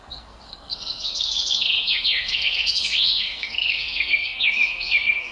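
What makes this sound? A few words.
bird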